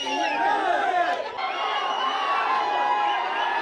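A dense crowd of fans shouting and cheering, many voices overlapping. The crowd noise changes abruptly about one and a half seconds in.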